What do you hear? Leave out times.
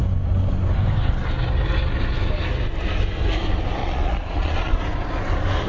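Several Eurocopter EC120 Colibri helicopters flying a formation display overhead.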